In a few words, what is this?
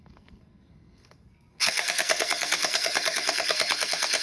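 gel blaster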